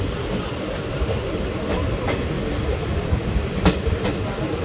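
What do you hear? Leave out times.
ICF passenger coach running on the track: a steady low rumble of wheels on rail, with many sharp clicks and clatters as the wheels pass over rail joints.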